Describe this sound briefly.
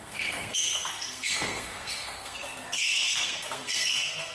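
Table tennis rally.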